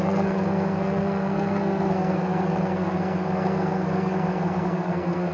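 Brushless motors and propellers of a 450-size quadcopter humming steadily in flight, picked up by the camera on the frame; the pitch lifts slightly right at the start as the throttle changes.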